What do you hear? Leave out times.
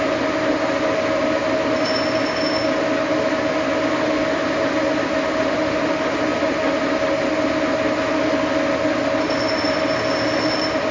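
Engine lathe running with a steady two-tone hum as a grooving tool cuts ring grooves into a spinning metal hose barb.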